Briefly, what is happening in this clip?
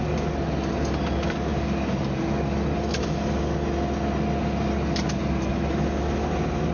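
Sherp amphibious ATV's diesel engine running with a steady drone as it crawls along a brush-strewn trail.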